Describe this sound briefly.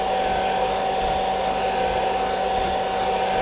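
Hair dryer running steadily, blowing onto an inkjet printer as a print on tracing paper comes through, with a steady whine over its airflow. A fainter, higher tone comes and goes throughout.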